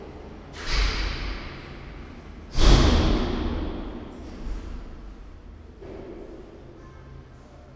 berlin, sonnenallee: agentur für arbeit berlin süd - the city, the country & me: employment agency
stairwell of employment agency
the city, the country & me: august 31, 2010
Berlin, Germany, August 2010